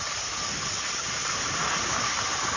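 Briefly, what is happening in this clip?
Skis sliding and scraping over packed snow on a downhill run: a steady hiss.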